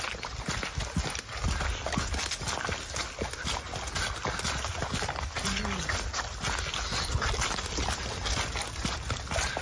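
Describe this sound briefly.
Horses' hooves walking on a muddy dirt track: a steady, irregular clip-clop of hoof falls.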